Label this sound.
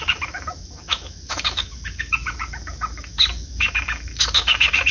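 squirrel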